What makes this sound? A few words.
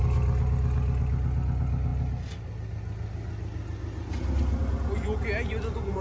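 car engine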